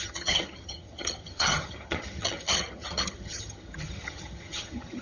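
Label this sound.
chopsticks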